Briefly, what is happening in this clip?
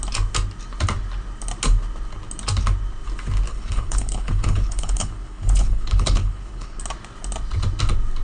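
Computer keyboard keys and clicks tapped irregularly and quickly, as shortcuts are pressed during 3D modelling work.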